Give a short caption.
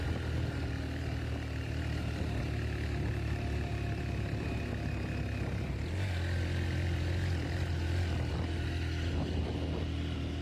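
Small motorcycle engine running steadily under the rider on a rough dirt road.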